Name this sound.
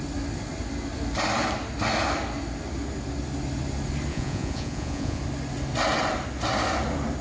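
steam locomotive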